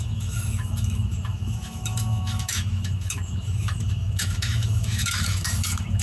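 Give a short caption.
Irregular clinks, knocks and scrapes of objects being handled, over a steady low hum.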